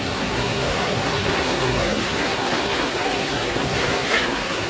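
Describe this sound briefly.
Steady mechanical hum and whoosh of a motor or fan running.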